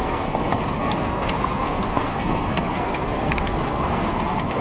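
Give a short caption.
Wind buffeting the microphone.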